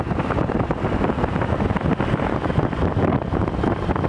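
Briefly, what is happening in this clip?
Three-wheeled motorcycle taxi running steadily at riding speed, engine and road noise heard from the passenger seat, with wind buffeting the microphone.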